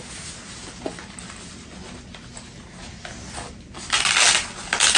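A fabric luggage strap pouch being handled and opened, with a few small clicks, then two short, loud, scratchy rustles about four and five seconds in.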